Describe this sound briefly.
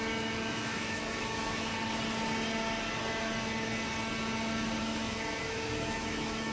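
Hydraulic cardboard baler running: a steady motor-and-pump hum with a whine.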